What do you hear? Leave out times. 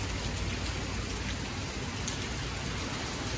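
Heavy tropical-storm rain falling steadily, an even hiss.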